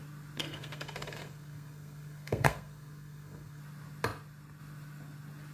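Plastic screw cap on a cardboard carton of cream being twisted open: scratchy rubbing, then a quick run of ratcheting clicks about half a second in. Two sharp clicks follow, the louder about two and a half seconds in. A steady low hum runs underneath.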